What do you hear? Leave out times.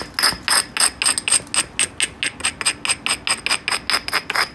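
Obsidian biface being knapped.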